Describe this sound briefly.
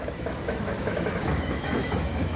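Dense street-parade noise.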